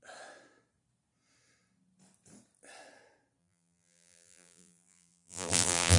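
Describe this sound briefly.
A few faint, short breaths or sighs.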